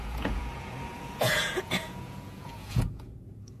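A woman coughing and choking in four sharp coughs, the loudest about one and a half seconds in. She is choking on caramel chunks drawn up the straw of an iced caramel macchiato.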